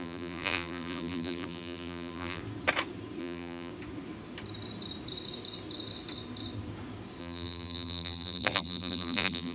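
Japanese leaf warbler singing: two runs of quick, rhythmic high notes, each about two seconds long, one around the middle and one toward the end. Several sharp clicks fall in between, over a steady low rumble.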